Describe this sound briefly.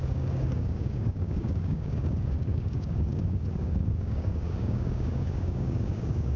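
A vehicle's engine running steadily, heard from inside the cab with wind and road noise; its pitch rises and falls slightly as it drives.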